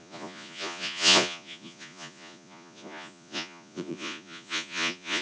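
Irregular crunching and scraping of movement over rocks and dry fallen leaves, a string of short uneven strokes with the loudest about one and a half seconds in.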